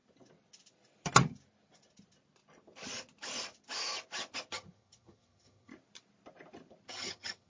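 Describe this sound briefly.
Power drill driving screws into wood in a few short bursts.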